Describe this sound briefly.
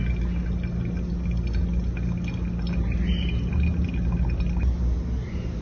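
Hot water poured from a glass kettle onto ground coffee in a paper pour-over filter: a steady pouring trickle over a low hum.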